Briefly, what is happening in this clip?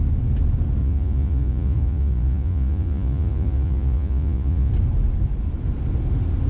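Steady low rumble of a car driving, engine and tyre noise heard from inside the cabin, with a few faint clicks.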